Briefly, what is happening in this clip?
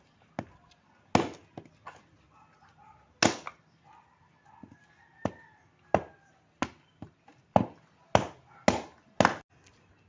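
Bolo (machete) chopping firewood.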